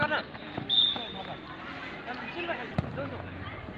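A football kicked on a dirt pitch, with one sharp thud about three seconds in. Players and onlookers shout around it.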